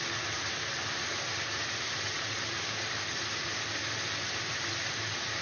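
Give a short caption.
Steady hiss with a low hum, unchanging throughout, as goat-meat curry cooks in an iron karahi over a lit gas burner.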